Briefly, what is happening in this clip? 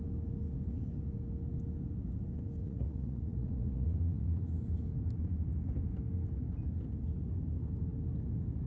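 Steady cabin noise inside a jet airliner on landing approach with flaps extended: a loud low rumble of engines and airflow with a steady hum tone above it.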